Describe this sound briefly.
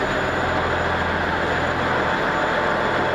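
Diesel multiple-unit commuter train standing with its engine idling: a steady, unbroken engine hum.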